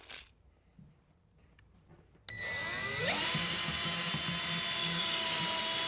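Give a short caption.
Cordless drill driving a GRK truss head screw through a window's vinyl nail fin.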